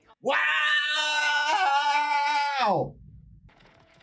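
A man's long, drawn-out shout of "Wow!" in amazement, held on one loud pitch for about two and a half seconds and dropping away at the end.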